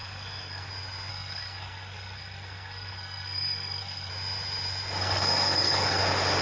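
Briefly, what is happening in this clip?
Fendt 718 Vario tractor working a field with a front-mounted rotary harrow and a rear plough: a steady engine hum under a constant high whine.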